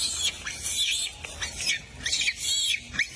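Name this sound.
monkey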